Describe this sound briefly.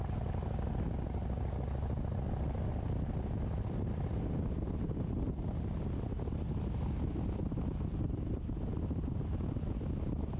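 Harley-Davidson Sportster S motorcycle engine running steadily at riding speed, with wind rushing over the microphone.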